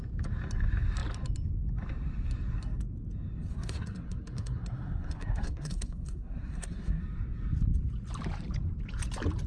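Penn spinning rod and reel being handled and cranked: scattered irregular metallic clicks and ticks over a low steady rumble.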